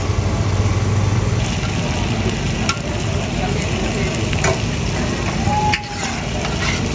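Meat and vegetable skewers sizzling in oil on a flat steel griddle, a steady frying hiss with a few sharp clicks.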